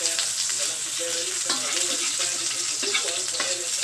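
Chopped onion and garlic sizzling and crackling in hot oil in a metal wok as they are sautéed: a steady hiss full of small pops.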